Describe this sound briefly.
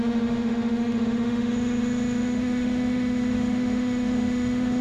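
Onboard sound of a small drone's motors and propellers.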